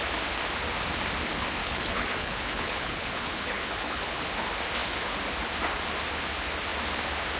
Rain Fading storm in a Yard
Heavy storm with thunderclaps that fades. This is the stereo version of a DMS recording
weather, Yard, thunderstorm, rain, lightning, storm, thunder, field-recording, Fading